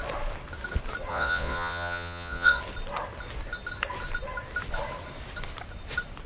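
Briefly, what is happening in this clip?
Small bell on a hunting springer spaniel's collar jingling in irregular pulses as the dog works through brush, over the rustle of dry undergrowth.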